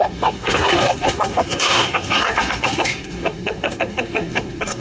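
Hens clucking: a rapid run of short clucks that grows fainter toward the end, with a brief louder rustle about one and a half seconds in.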